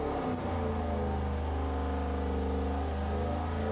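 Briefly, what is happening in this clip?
A supercharged 427 cubic inch LSX V8, fitted with a Magnuson supercharger, running hard on an engine dynamometer during a full-throttle pull from 3,000 to 7,300 rpm.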